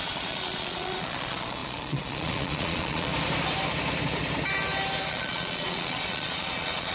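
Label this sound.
bandsaw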